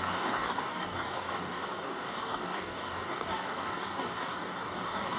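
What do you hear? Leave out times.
Portable AM radio tuned to 1242 kHz giving steady static and hiss with a low hum, the station barely receivable: its AM signal has been moved to a more distant backup transmitter after its usual transmitter lost power.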